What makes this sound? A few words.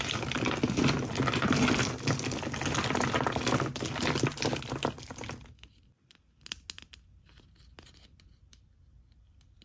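plastic packaging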